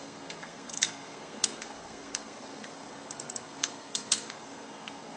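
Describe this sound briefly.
Small hand torque wrench ratcheting and clicking on the T27 valve body bolts of a ZF5HP24 automatic transmission, in short irregular runs of sharp metallic clicks, as the bolts are torqued down to 72 inch-pounds.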